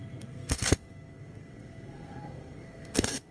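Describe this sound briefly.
Gasless flux-core MIG welder (Powerhouse Midtech 250) striking four short spot tacks on galvanized steel angle bar.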